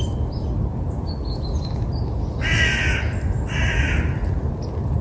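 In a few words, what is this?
crow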